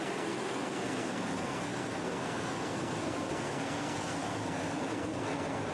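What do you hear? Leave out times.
A field of dirt super late model race cars racing in a pack, their V8 engines running flat out together as one loud, steady, overlapping engine noise.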